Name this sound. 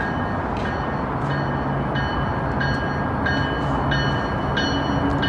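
train bell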